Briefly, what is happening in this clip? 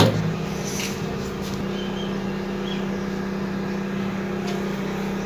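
Handling noises on a workbench: a few light clicks.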